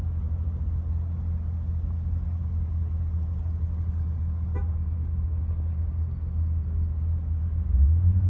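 Wind buffeting the phone's microphone outdoors, a steady low rumble with a stronger gust near the end.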